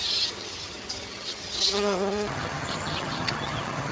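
A bee buzzing in a flower: a short buzz at the start, then a steady wingbeat hum from just before two seconds that cuts off abruptly about half a second later. Faint outdoor background follows.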